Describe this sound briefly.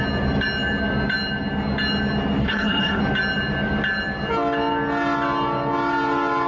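Canadian Pacific diesel locomotive.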